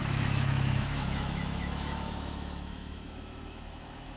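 A motorcycle engine passing by, at its loudest about a second in and then fading away.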